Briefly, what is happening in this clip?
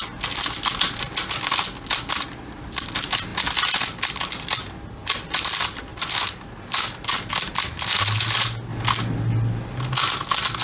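Xiaomi Giiker i3 magnetic smart cube being turned fast in a speedsolve. Its layers click and clack in quick runs, broken by short pauses.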